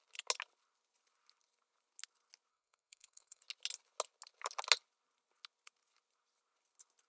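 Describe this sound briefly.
Light clicking and clattering of plastic watercolour full pans being handled and set into the metal trays of a wooden paint box, coming in about seven short bursts with quiet pauses between.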